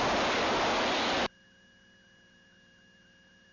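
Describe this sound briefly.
Aircraft intercom and radio audio feed with a steady faint electrical hum.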